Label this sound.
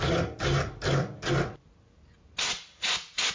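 wire brush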